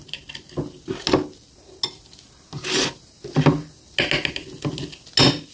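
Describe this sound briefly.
Metal knife and fork on a glass plate, cutting into an egg omelette: a string of separate clinks and scrapes against the glass.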